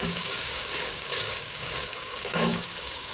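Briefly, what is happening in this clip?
Chopped tomatoes, peppers and onions sizzling in oil with tomato paste in a stainless steel pot, with a metal spoon clicking and scraping against the pot as they are stirred.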